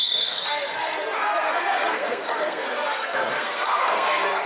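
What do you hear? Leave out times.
Spectators talking in a gymnasium during a basketball game, with a basketball bouncing on the hardwood court.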